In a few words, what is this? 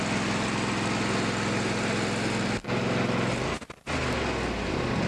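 lawn tractor engine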